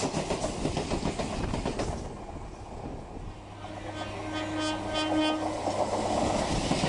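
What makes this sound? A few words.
train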